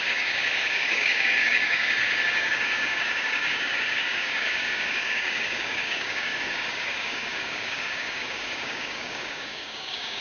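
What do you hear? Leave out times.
HO scale model trains running on the layout.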